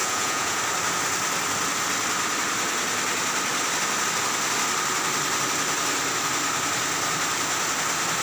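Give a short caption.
Multi-head industrial embroidery machinery running: a steady, dense mechanical clatter and hum with a constant high whine over it.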